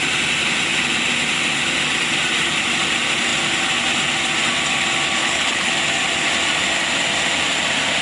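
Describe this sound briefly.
Tracked half-feed combine harvester running while harvesting paddy: a steady engine drone with the hum of the machinery.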